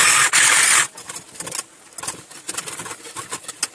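Electric hand mixer whisking batter in a glass bowl. It runs steadily and briefly louder for about a second, then cuts out to a stretch of faint ticking, and starts running again near the end.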